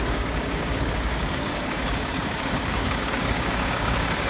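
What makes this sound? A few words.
truck engine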